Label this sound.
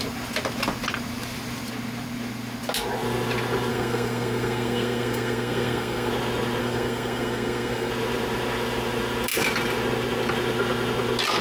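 drill press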